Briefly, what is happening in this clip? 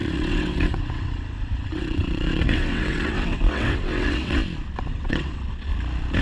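Motorcycle engine running under changing throttle.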